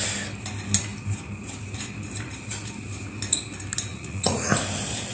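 Screwdriver turning a screw out of a log burner fan, with scattered light clicks and small metal ticks as the tool and fan are handled. A louder handling noise comes just before four and a half seconds in.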